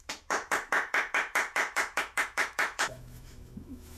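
One person clapping hands in an even rhythm, about five claps a second, starting about half a second in and stopping after about two and a half seconds.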